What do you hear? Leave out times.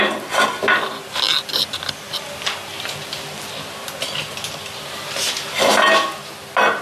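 Sharp clinks and knocks of crockery and cutlery at irregular intervals.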